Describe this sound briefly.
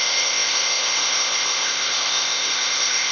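Electric chainsaw mill with a ripping chain running under load, cutting lengthwise along an oak log under automatic feed.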